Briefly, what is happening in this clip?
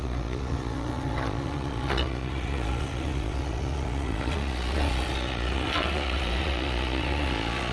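Caterpillar 312 hydraulic excavator's diesel engine running steadily as it digs earth, with a humming tone that comes and goes as it works.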